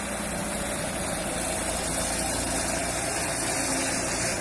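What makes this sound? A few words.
track loader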